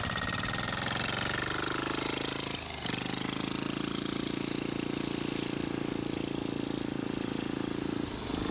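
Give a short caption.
Turbocharged 10-horsepower Kohler diesel engine driving a go-kart through a CVT torque converter, running hard with its pitch rising and falling as the kart speeds up and slows.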